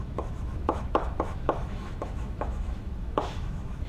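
Chalk writing on a blackboard: about ten irregular sharp taps and short scratches as words are written.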